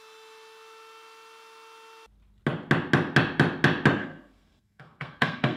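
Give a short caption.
Mallet striking a woodworking chisel, chopping a rabbet in wood.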